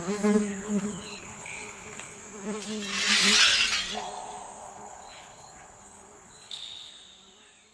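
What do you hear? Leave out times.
Layered insect soundscape: a steady high cricket-like trill.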